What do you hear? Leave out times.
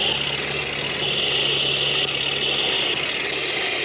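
Taigen Panther 1/16 RC tank driving over rough ground: electric drive motors whining through metal gearboxes, with metal tracks rattling. The whine changes and cuts in and out several times as the tank drives, stops and turns.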